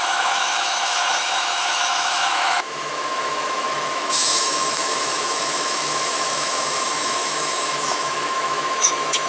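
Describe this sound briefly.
Disc sander running with a titanium disc held against the abrasive, grinding its edge: a steady whine under a rough, noisy rasp.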